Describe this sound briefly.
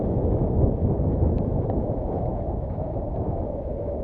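Wind rushing over the camera's microphone as a skier moves downhill, mixed with the run of skis over snow.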